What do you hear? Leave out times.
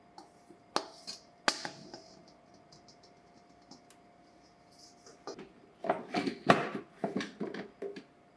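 Kitchenware being handled: scattered sharp clicks and knocks.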